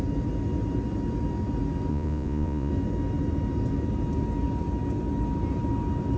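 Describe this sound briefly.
Jet airliner cabin noise during the climb after takeoff: a steady, deep engine rush with a thin steady whine above it, heard from inside the cabin.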